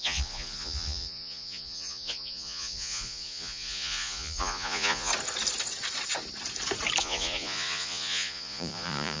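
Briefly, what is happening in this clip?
Canoe being paddled: irregular paddle strokes with water swishing and dripping, and occasional knocks of the paddle against the canoe's hull. A steady high-pitched hum runs underneath.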